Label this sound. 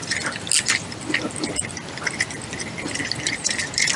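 birds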